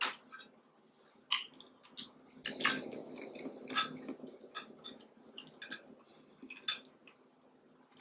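Close-miked eating: chewing and mouth sounds, with sharp clicks of a metal fork against the plate about once a second as food is picked up.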